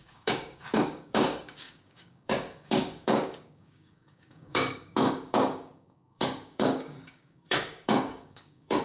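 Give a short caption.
Hammer chipping a concrete floor, striking a pointed tool held against the cement with sharp blows in quick runs of two to four and short pauses between. The floor is being roughened so the tile adhesive will grip.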